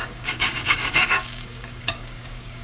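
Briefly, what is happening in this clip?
A knife and hands working a nori-wrapped sushi roll on a glass plate: faint scattered taps, clicks and scrapes.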